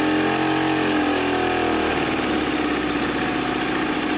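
Soviet Veterok 8 two-cylinder two-stroke outboard engine running just after its first start since restoration, throttle about 20 percent open. The revs swell and ease off over the first two seconds, then it runs steadily. It is running dry, with no cooling water.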